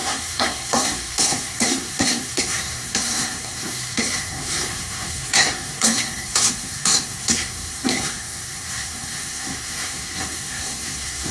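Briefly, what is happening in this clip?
Sliced bitter gourd being stir-fried in a metal wok: a spatula scrapes and knocks against the pan over a steady sizzle.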